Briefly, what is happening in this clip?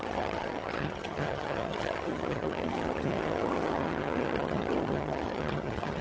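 Shallow river riffle rushing and splashing around a plastic kayak, with frequent short splashes and knocks of water against the hull, heard close from a boat-mounted camera.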